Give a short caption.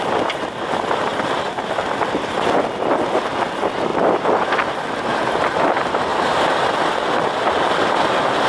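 Outdoor wind noise on the microphone: a steady rushing with irregular gusts.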